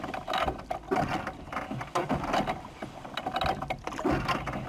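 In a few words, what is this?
rowboat oars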